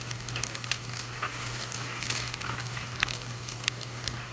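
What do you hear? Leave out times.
Blizzard gusts driving snow against the camera.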